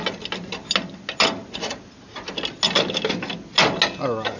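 Metal headlight bezel ring of an M35 truck being worked loose and lifted off the headlight housing: a run of irregular metal clicks, knocks and scrapes.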